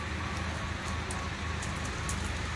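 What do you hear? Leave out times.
Steady low mechanical hum, like an engine running at idle, over light street background noise. A few sharp clicks sound over it.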